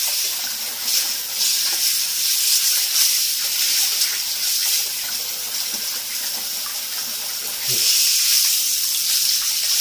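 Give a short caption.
Water running from a washbasin tap into the sink, with splashing as a kitten is washed by hand under the stream.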